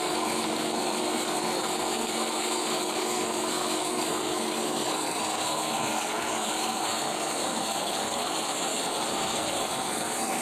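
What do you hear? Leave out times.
Irrigation tubewell pump running steadily, its outlet pipe pouring a heavy stream of water that splashes and rushes into a field channel.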